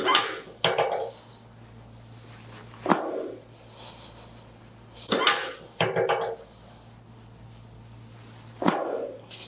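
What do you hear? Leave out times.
Chiropractic drop table clacking as its segments drop under quick thrusts to the lower back during a lumbar adjustment. There are about ten sharp knocks, several in quick pairs or clusters, each with a brief duller sound after it.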